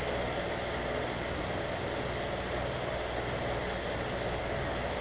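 Steady low mechanical hum of a running motor or fan in a machine shop, even throughout with no distinct knocks or clicks.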